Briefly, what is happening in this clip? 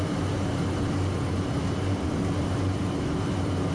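Cessna 208 Caravan seaplane's PT6A turboprop engine and propeller droning steadily in flight, heard from inside the cabin: a constant low hum with a steady higher whine over it.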